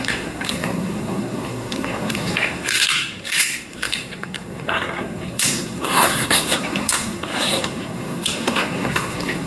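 Snow crab leg shells cracking and snapping as they are broken apart by hand, close to the microphone, mixed with chewing and wet mouth sounds; a string of irregular sharp cracks and clicks.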